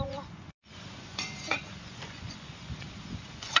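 A few light clicks and knocks of utensils being handled: steel bowls and a stone mortar and pestle. A voice trails off at the start and the sound cuts out for a moment just before a second in.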